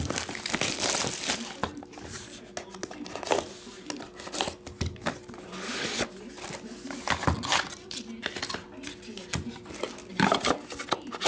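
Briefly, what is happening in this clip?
Shrink-wrap being torn and crinkled off a sealed box of trading cards, in irregular crackling bursts, with the cardboard box handled alongside.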